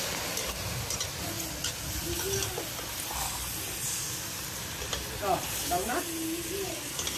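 Chicken and vegetable pieces sizzling in an aluminium pot, stirred with a metal ladle that knocks and scrapes against the pot several times.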